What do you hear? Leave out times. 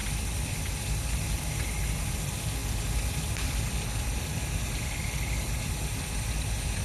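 Backyard stone waterfall running, water pouring steadily down a rock cascade into a swim pond.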